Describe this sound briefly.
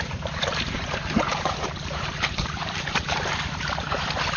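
Hands splashing and sloshing in shallow muddy water, with many irregular small splashes and squelches, over a steady low hum.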